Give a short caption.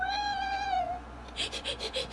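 A house cat meowing.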